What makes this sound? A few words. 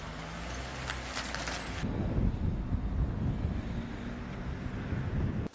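vehicle engine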